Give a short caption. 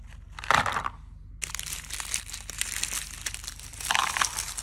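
Sweets being packed into a plastic compartment lunchbox: stretches of crinkling from plastic and foil candy wrappers, broken by several sharp clacks as sweets are set down in the box.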